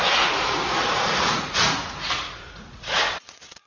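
A sharp wood chisel scratching along painted sheet steel, scribing a line in several drawn scraping strokes. The scraping stops about three and a half seconds in, leaving only faint light clicks.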